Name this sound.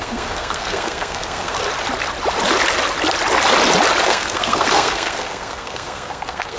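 lake water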